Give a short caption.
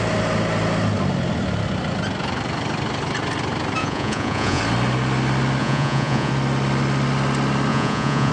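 New Holland TT75A tractor's diesel engine running.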